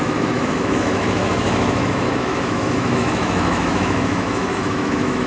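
A steady low mechanical hum, engine-like, with faint strokes of a marker writing on a whiteboard.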